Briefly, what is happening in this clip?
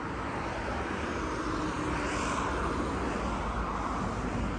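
Outdoor traffic noise: a steady wash of passing vehicles.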